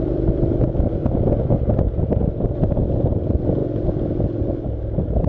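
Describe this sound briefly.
Honda NC700's parallel-twin engine running at a steady low speed on a rough gravel track.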